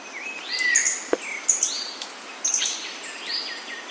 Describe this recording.
Ambience of the jungle in Misiones during the day. I´m on a path near Salto Horacio, in the sorroundings of Parque Provincial Saltos del Moconá.